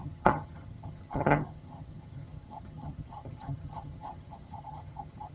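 Graphite pencil scratching faintly on drawing paper as an eye is sketched, with a quick run of short, repeated strokes in the second half. A sharper tap comes about half a second in and a louder rub about one and a half seconds in.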